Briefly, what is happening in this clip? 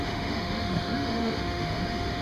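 Steady whirring fan noise with a faint constant whine, typical of the electric blower that keeps an inflatable finish arch inflated. Faint, distant voices run underneath.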